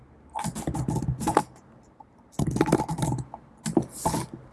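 Typing on a computer keyboard: a few short runs of rapid keystrokes with brief pauses between them.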